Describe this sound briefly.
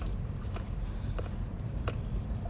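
Inside the cabin of a 2019 Chevy Tahoe driving up a snowy hill: a steady low V8 engine and road hum.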